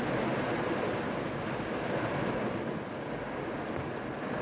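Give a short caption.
Heavy rain falling on a car's roof and windows, heard from inside the car as a steady, dense hiss.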